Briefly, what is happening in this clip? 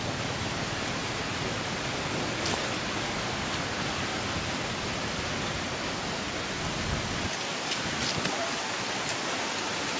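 Steady hiss of light rain falling.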